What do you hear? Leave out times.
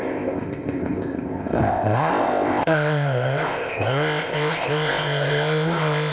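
A dull gas chainsaw cutting at full throttle.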